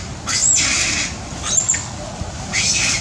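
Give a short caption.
Macaques shrieking.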